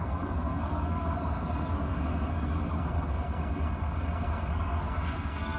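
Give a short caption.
Live rock band playing loudly, heard from the audience through an overloaded phone microphone: a dense, distorted wash with a heavy low rumble while the keyboardist plays.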